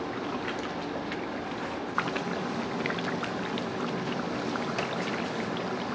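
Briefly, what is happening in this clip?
Sauce boiling and sizzling hard in a wok, a steady hiss.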